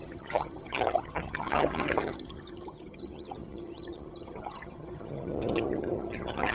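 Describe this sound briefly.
Double-bladed paddle stroking through calm river water beside a Hornbeck canoe: a splash at each blade entry, with water dripping and trickling off the blades between strokes.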